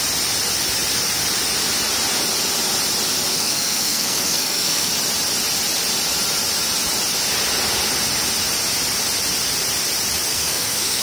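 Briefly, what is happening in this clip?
Multiblade diamond block saw cutting through a granite block under water spray: a loud, steady hiss with a constant high-pitched whine above it.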